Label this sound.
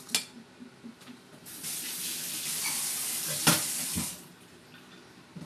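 kitchen tap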